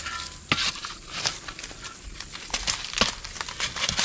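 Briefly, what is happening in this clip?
Shovel blade being driven into dry, stony soil and levered out to dig open a burrow: irregular gritty scrapes and crunches with a few sharp knocks.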